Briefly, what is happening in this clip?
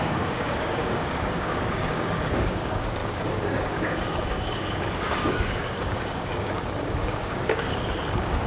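Chicken curry bubbling at a boil in a metal kadai, with a steady hiss.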